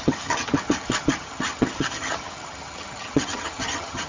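Black felt-tip marker writing on paper: a quick run of short strokes, with a brief pause a little past the middle.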